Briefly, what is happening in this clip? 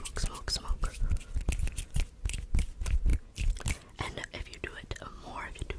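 Fast ASMR hand sounds close to a microphone, with whispering throughout. Quick taps, snaps and flicks come first.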